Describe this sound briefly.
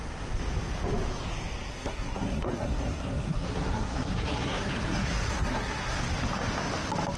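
Ocean surf breaking and washing up a sandy beach, with strong wind buffeting the microphone and a few light knocks.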